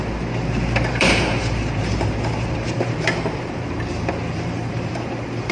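Screwdriver clicking and scraping against the screw terminals of a thermal overload relay in a motor control panel as the faulty relay is taken out, with one sharp click about half a second in and fainter ticks after, over a low steady hum.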